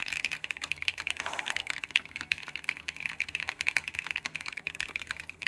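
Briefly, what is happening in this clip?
Fast typing on a Pixelspace Capsule custom mechanical keyboard.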